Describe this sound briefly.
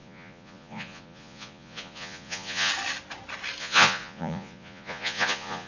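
Packets of vanilla pudding powder crinkling and rustling in irregular bursts as they are torn open and shaken out over a pot.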